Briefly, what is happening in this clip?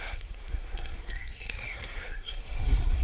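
Freshly lit campfire of spruce twigs and pine kindling crackling with scattered sharp pops.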